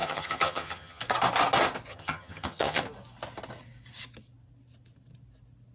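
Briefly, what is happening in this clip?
Hands rummaging through a metal tin of trading cards.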